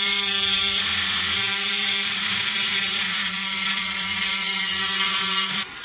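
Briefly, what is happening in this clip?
Small mini rotary tool (Dremel-style) running at a steady pitch as its grinding bit sands down the edge of a boost gauge part a little at a time.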